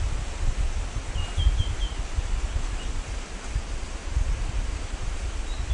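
Wind rumbling on the microphone over a steady outdoor hiss, with a few faint, short bird chirps: a quick run of four about a second in, and two more near the end.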